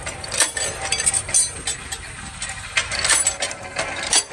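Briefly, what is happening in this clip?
Factory machinery running.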